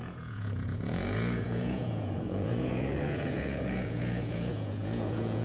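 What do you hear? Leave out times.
A four-wheeler's (ATV's) engine revving up and down, its pitch wavering, as it spins doughnuts on gravel, with the tyres scrabbling on the loose stones.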